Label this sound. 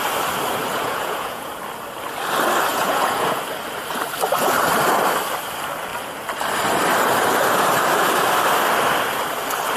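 sea waves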